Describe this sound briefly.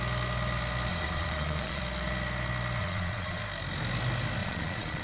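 Tractor engine idling steadily.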